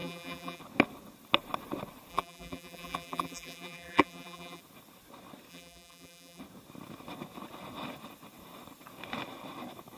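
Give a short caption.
Handling noise while a bass is landed from weedy bank cover.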